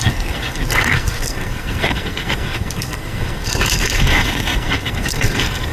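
Fishing tackle handled up close: scattered small clicks and metallic rattles of a lure's hooks and a spinning reel, with a louder clatter about a second in, over a steady low rumble.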